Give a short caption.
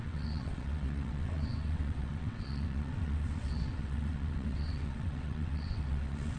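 A steady low mechanical rumble.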